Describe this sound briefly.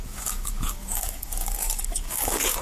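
Crunching and chewing of frozen basil-seed ice, bitten off in many crisp cracks.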